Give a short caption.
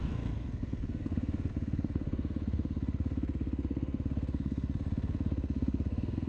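Dirt bike engine running under the rider, rising and falling in pitch as it revs between gears.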